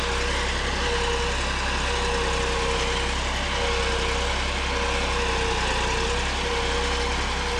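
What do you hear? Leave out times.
Massey Ferguson 9500 tractor's diesel engine running steadily under load while pulling a three-bottom mouldboard plough at full depth through the soil, a deep even drone with a steady whine over it.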